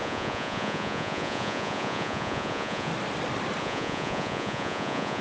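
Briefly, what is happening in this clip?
Rushing river water through class 1–2 rapids: a steady, even rush with no breaks.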